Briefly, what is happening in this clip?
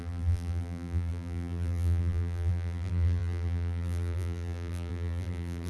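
Steady low mechanical hum and rumble, like a running engine.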